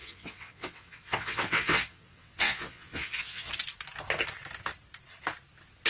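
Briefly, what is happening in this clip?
Handheld corner rounder punch cutting the corners of a paper envelope.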